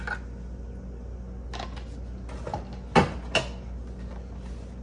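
A metal spoon scraping around a ceramic bowl stops just after the start. Then comes a faint steady low hum, a faint click near two seconds in, and two sharp knocks less than half a second apart a little past three seconds in.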